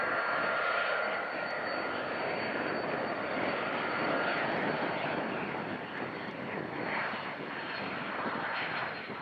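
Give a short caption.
Cessna Citation Bravo's twin Pratt & Whitney PW530A turbofans at takeoff power during the takeoff roll.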